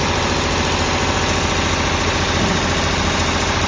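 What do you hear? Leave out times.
Six-spindle CNC needle winding machine running at speed, its needles winding wire onto brushless motor stator cores: a steady mechanical hum with several steady tones.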